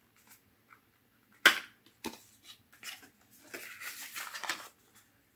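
Small cardboard product box being opened by hand: a sharp snap about two seconds in, then light clicks and a stretch of rustling and scraping as the jar inside is slid out.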